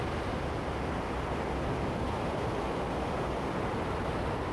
永安海濱公園, Xinwu Dist., Taoyuan City - high tide time
on the beach, high tide time, sound of the waves
Zoom H2n MS+XY
26 August, ~14:00